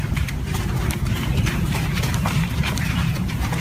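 Footsteps of several people walking on a dirt forest path, a scatter of light clicks and scuffs over a steady low rumble on the microphone.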